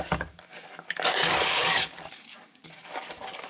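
A paper shipping envelope being torn open by hand: handling rustles, then one loud rip of about a second, then quieter crinkling of the paper.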